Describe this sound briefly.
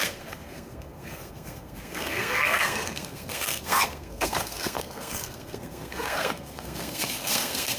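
Footsteps on dry fallen leaves and grass, uneven scuffs and rustles as someone walks about.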